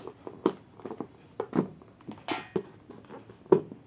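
Irregular clicks, taps and short paper rustles as a neckband earphone is pulled and worked free of its paper and card packaging insert, with a longer rustle about two seconds in.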